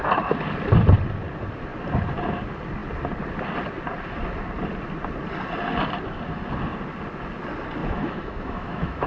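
Water around a kayak with wind buffeting the action camera's microphone, and a few soft knocks and splashes, the loudest about a second in.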